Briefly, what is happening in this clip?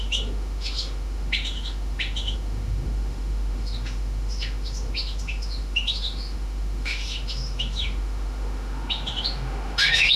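European goldfinch singing.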